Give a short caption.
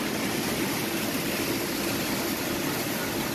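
Steady rumbling drone of a large underground train-station concourse, mostly ventilation and machinery noise, with irregular low buffeting on the microphone.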